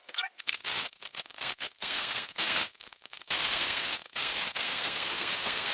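A reciprocating saw (Sawzall) cutting through a metal fuselage tube in short, choppy spurts. A little past halfway it gives way to an angle grinder grinding steadily on the cut tube stub.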